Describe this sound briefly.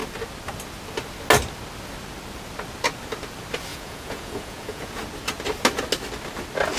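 Hard plastic helmet shell being handled and worked with a hand screwdriver while fitting the ear caps: scattered light clicks, taps and knocks.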